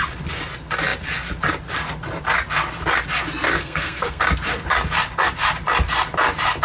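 Scissors snipping through a stencil transfer sheet, a quick run of short cuts at about three a second.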